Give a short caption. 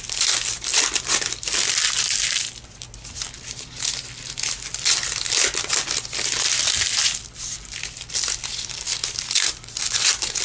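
Foil trading-card pack wrappers being torn open and crumpled by hand, in repeated crinkling bursts with short pauses between.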